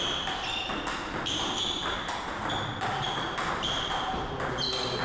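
Table tennis rally: the ball clicks sharply off the bats and the table in quick succession, about two hits a second.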